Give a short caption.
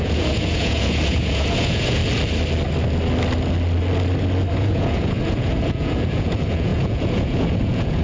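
Honda GoldWing 1500 motorcycle's flat-six engine running steadily under way, mixed with a loud, even rush of wind and road noise at an onboard camera.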